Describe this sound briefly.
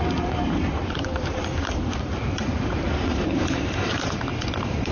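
Scattered light clicks and taps of small metal air fittings being handled and hand-threaded onto the air filter-regulator, over a low steady background.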